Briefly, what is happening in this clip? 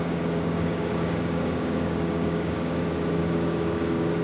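Single-engine light aircraft's piston engine and propeller droning steadily in flight, heard inside the cabin.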